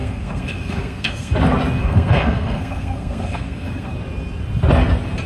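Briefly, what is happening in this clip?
Demolition excavators working a rubble pile: diesel engines running under a string of irregular scraping and crashing as broken concrete and steel are grabbed and dropped, with four or five loud crashes.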